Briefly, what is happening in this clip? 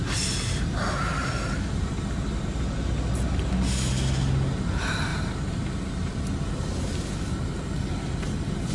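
A woman crying without words.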